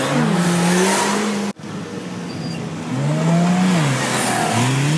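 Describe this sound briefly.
Buses and road traffic at a bus station.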